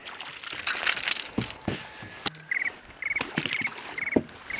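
A hooked fish splashing at the surface as it is pulled aboard, then sharp knocks as it flops on the boat's deck. Five short trilled chirps repeat about every half second near the end.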